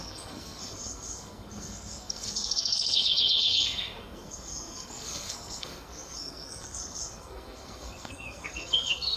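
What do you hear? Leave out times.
Outdoor birdsong over a steady background hiss.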